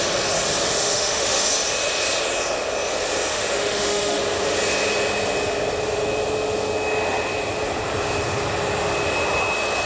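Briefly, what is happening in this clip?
Boeing 737 MAX 8's CFM LEAP-1B turbofan engines running at low taxi power: a steady jet whine over a continuous rush of engine noise.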